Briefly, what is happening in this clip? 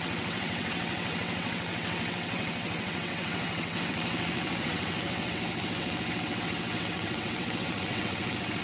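Band sawmill running steadily, its drive motor humming evenly while the blade cuts lengthwise through a pine log.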